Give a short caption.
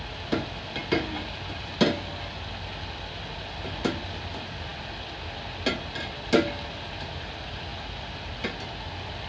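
Mandazi dough deep-frying in hot oil with a steady sizzle, while a wire-mesh skimmer clinks and scrapes against the metal pot at irregular moments as the pieces are turned.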